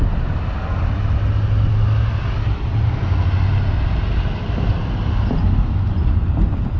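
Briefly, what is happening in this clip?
Road traffic close by.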